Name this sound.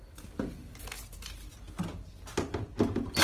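cordless drill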